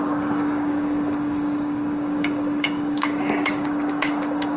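Sharp metallic clicks and clinks, about eight of them through the second half, as a spade connector is worked off the terminal of an electric PTO clutch. A steady hum at one pitch runs underneath.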